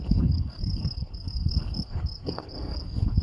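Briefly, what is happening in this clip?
Insects chirping in a steady, finely pulsing high trill, with a louder uneven low rumble and scattered clicks beneath it.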